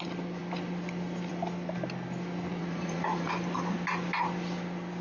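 A wooden spoon knocking and scraping against a glass bowl as flour is tipped into a ceramic mixing bowl: one click just after the start, then about six quick knocks about three seconds in, over a steady low hum.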